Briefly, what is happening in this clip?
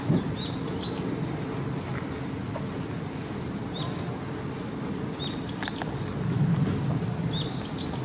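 Outdoor ambience.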